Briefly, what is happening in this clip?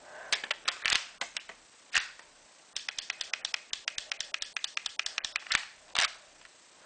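Plastic clicks from a Lego brick pistol being handled.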